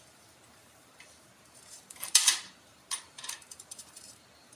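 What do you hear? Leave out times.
Sparse metal clinks and scrapes of hand tools, a screwdriver and a spanner, on the steel nuts and bolts that fasten a handle to an iron tool head as they are tightened.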